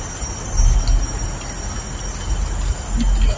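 Forest insects keeping up a thin, steady high-pitched drone. Low rumbling on the microphone comes and goes twice.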